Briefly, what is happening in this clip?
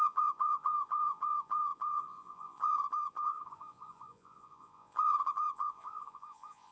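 Zebra dove (perkutut) cooing vigorously.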